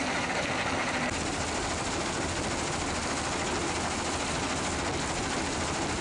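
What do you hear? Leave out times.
Mobile screening plant running steadily: diesel engine and vibrating screen, with lumps of iron ore rattling down off the conveyors onto the stockpile.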